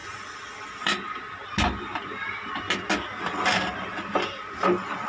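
Aluminium pressure cooker lid being twisted and worked loose by its long handle: a string of sharp metal clicks and knocks, about seven in all, the loudest a dull thump just under two seconds in.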